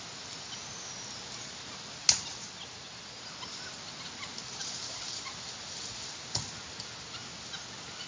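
Two sharp knocks about four seconds apart, the first much louder: a capuchin monkey striking a palm nut to crack it open. Faint bird chirps sound behind.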